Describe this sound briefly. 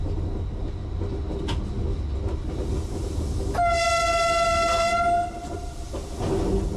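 Lint diesel railcar running with a steady low rumble, heard from the driver's cab.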